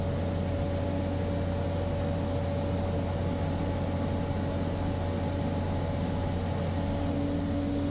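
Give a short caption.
Engine and blower fan of a wide-area mist-blower crop sprayer running steadily at working speed while blasting pesticide mist.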